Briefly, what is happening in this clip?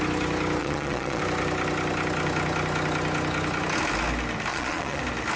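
Diesel engine of a 2003 Ashok Leyland bus, running again after standing about ten years, idling steadily.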